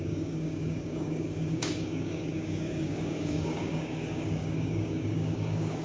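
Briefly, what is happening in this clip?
Steady low mechanical hum, like a kitchen appliance or fan running.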